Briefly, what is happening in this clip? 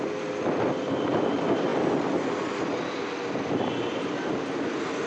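Steady rush of wind and engine noise from a motorbike moving through city traffic, with a faint steady hum under it.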